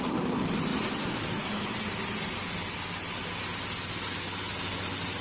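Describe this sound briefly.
An automatic wood lathe runs with a steady motor hum while its cutter shaves the spinning wooden blank.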